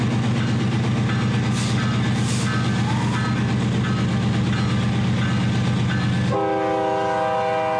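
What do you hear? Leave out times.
Kansas City Southern GE ES44AC diesel locomotive approaching with its engine running loudly.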